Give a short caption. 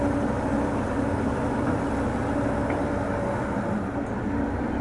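Komatsu PC100-6 hydraulic excavator's diesel engine running steadily as the machine swings its upper structure and works its boom.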